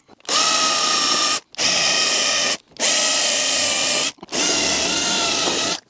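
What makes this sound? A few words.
drill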